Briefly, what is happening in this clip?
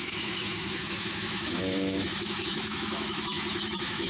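Tap water running steadily from a gooseneck faucet into a stainless steel kitchen sink, a continuous splashing hiss.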